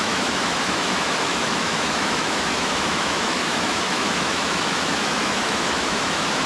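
Water pouring down the Pittaguda (Kuttabadra) waterfall, a loud, steady rush without a break.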